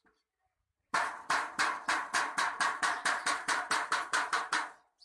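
Rapid, even strikes on a metal oil tin being cut open, about five a second, starting about half a second in and stopping sharply near the end.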